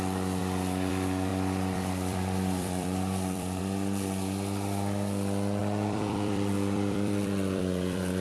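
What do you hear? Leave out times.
ECHO 58-volt brushless cordless lawn mower running while it is pushed through thick grass, giving a steady hum.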